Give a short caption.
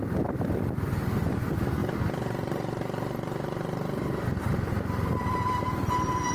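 A small motorcycle engine running while carrying a rider and passenger. Its note rises and falls several times as the throttle opens and closes.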